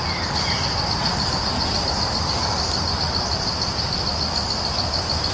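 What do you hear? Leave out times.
Steady, high-pitched pulsing trill of insects in the forest, with a few faint falling bird chirps.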